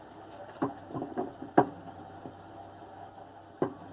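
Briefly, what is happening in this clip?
A deck of tarot cards being shuffled by hand.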